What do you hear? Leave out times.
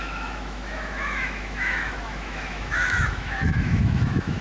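Crows cawing repeatedly over a steady low hum.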